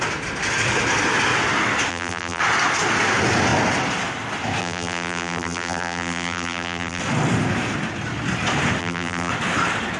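Steady, loud rushing of wind and rain on the microphone, swelling and easing slowly.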